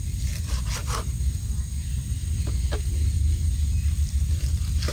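A knife slicing through soft boneless raw beef, a few faint scrapes and tears, the clearest about a second in.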